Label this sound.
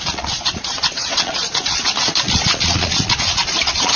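water pistol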